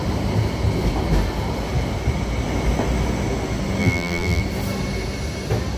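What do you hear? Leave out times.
Hong Kong Light Rail vehicle pulling into the platform, its wheels rumbling with a few sharp clacks over the track.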